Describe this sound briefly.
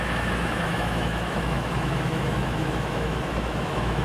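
Diesel train running past.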